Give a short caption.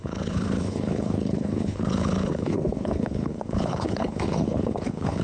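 Domestic cat purring loudly right at the microphone, in a steady pulsing rumble.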